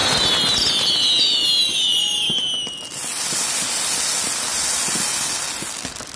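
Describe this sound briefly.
New Year fireworks going off at close range: a sudden loud blast and several whistles falling in pitch.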